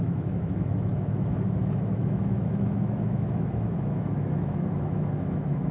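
Steady car engine and tyre drone heard from inside the cabin while driving on a wet road.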